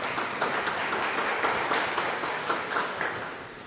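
A congregation applauding in a church right after the closing hymn, a dense patter of many hands clapping that dies away over the few seconds.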